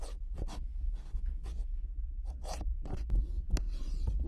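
Handling noise: a phone's microphone rubbing and scraping against fabric and fingers as it is moved about, in irregular loud strokes over a steady low rumble.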